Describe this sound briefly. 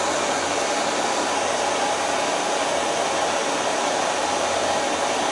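Handheld gas torch flame running with a steady hiss as it heats a brass fitting on copper tubing for silver brazing.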